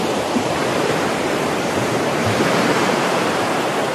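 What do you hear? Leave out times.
Recorded rain ambience.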